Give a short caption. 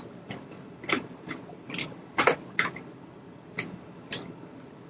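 Scattered clicks and light taps of a cordless screwdriver's plastic battery pack housing being handled and pressed together by hand, irregular.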